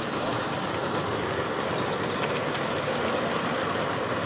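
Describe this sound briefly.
Gauge 1 live-steam model locomotive running past with its train of wagons, a steady rolling and rushing noise of the wheels on the track.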